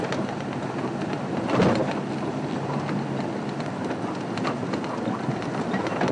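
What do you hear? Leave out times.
Open safari vehicle driving over a rough dirt track: the engine runs steadily under the rattle and jolting of the body.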